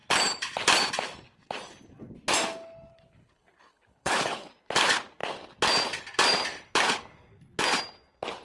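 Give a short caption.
Canik TP9SFx 9mm pistol firing strings of rapid shots at steel plates, many hits answered by a short metallic ring.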